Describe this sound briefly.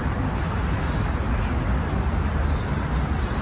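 Outdoor park ambience: a steady low rumble of wind on the microphone with faint, scattered bird chirps.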